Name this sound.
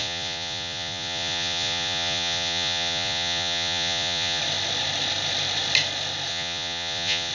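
background noise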